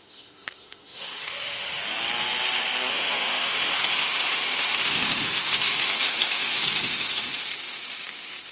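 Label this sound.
RC airplane motor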